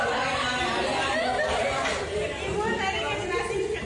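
Several people talking at once: overlapping classroom chatter that echoes slightly in the room.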